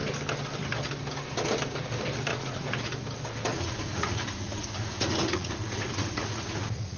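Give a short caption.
Automatic circuit-breaker assembly machine running.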